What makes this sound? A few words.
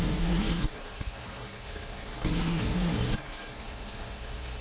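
static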